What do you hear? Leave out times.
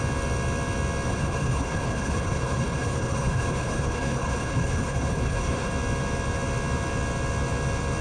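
Steady hum of running ultrasonic lab equipment, an ultrasonic bath with a small water-circulation pump, carrying several steady tones.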